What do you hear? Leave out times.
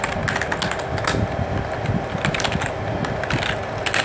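Computer keyboard typing: irregular runs of quick key clicks as a phone number and an email address are entered.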